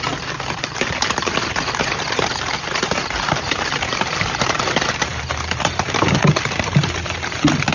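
Irregular clicks and knocks of a kitchen knife and metal tongs on a wooden cutting board as grilled meat is sliced, over a steady background hiss.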